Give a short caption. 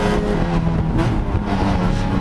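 2013 Honda Civic Si HPD touring car's four-cylinder engine, heard from inside its cabin at race pace, revving hard: the pitch climbs through each gear and drops back at shifts and braking, over a steady rush of road noise.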